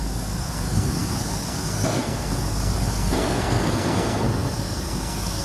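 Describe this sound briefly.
Jackhammer breaking concrete on a construction site, loud and continuous, in long runs that change or stop and restart several times.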